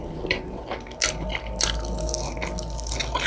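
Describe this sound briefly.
A person biting into and chewing an air-fried chicken drumstick: many short, sharp, irregular clicks and crunching mouth noises.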